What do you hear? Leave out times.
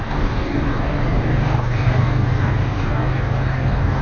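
A car engine running steadily, its hum shifting in pitch now and then.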